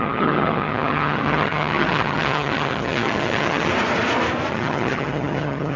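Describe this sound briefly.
Airplane flying past.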